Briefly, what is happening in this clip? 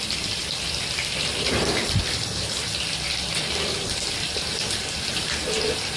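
Bathtub tap running a thin stream of water onto the tub's enamel floor: a faint, steady spattering hiss with small drip-like ticks.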